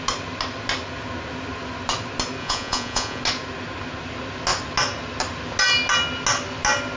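Metal ladle clinking and scraping against a stainless steel wok during stirring: irregular knocks in short runs of several a second with brief pauses between. The loudest strikes ring briefly, just before six seconds in.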